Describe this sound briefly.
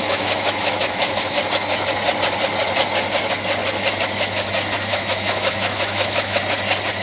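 Electric-motor-driven chaff cutter (toka machine) running steadily, its belt-driven flywheel blades chopping green fodder in a fast, even rhythm over a constant motor hum.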